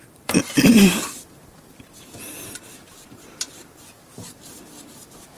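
A brief non-speech vocal sound about a second in, then faint rubbing with a sharp click and a light knock as a stretched canvas is handled on its easel.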